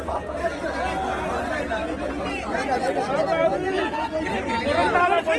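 A crowd of many people talking over one another: a steady babble of overlapping voices.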